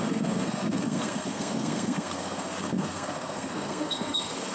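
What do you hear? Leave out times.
A motor vehicle engine running steadily under a noisy background.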